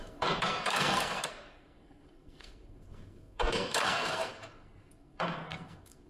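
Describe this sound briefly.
Knocks and clattering bangs, about six in all and spaced irregularly, as a plastic radiator core support is handled and pushed into place against a car's front frame rails.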